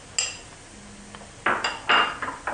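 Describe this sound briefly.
A few light clinks and knocks of kitchen utensils and dishes, with a short ring after some.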